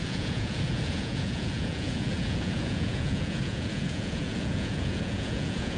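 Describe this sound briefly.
A flash-flood debris flow of grey mud and rocks surging down a stream channel: a loud, steady, deep rushing.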